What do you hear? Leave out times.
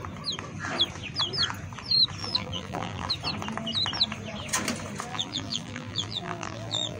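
Chickens clucking amid many quick, high chirps.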